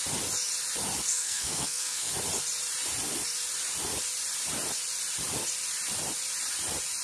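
Grinder with a flap disc running with a steady whine and hiss, grinding the steel head of a small ball peen hammer to take out pits. The grinding swells in a regular rhythm about twice a second. The strokes stop shortly before the end, and the motor's whine begins to fall as it spins down.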